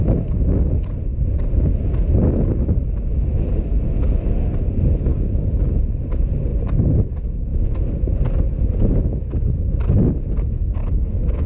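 Horse cantering on grass, its hoofbeats and tack making a steady, regular rhythm, under a loud rumble of wind buffeting the rider's helmet camera.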